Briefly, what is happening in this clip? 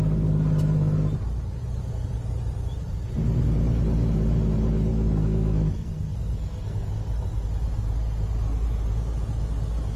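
International 9300 truck's diesel engine idling steadily.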